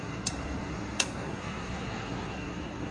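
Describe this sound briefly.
Steady background traffic hum, with a few sharp metallic clicks of hand tools against the bare cylinder head.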